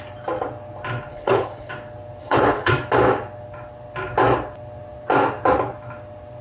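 Irregular light knocks and taps of a Gigabyte RX570 graphics card being handled, with fingers pressing thermal pads onto its circuit board and the board shifting against the table. The louder knocks come between about two and a half and five and a half seconds in.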